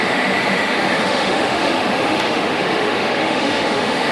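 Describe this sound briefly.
Roland Favorit RFOB coating machine and its UV drying tunnel running together: a steady mechanical whir from the press and the dryer's cooling fans, with a thin steady high whine.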